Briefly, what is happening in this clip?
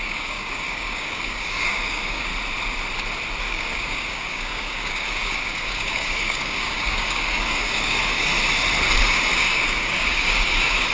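Steady rushing of whitewater rapids heard from a camera on a kayak's bow just above the water.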